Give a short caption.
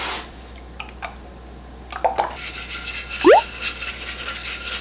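A paper towel rubbing mineral oil into a dry wooden cutting board: a steady scrubbing hiss in long passes.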